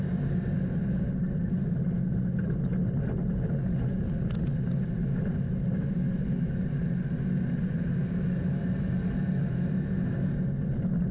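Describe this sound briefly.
Dirt-track race car engine running at speed, loud and steady.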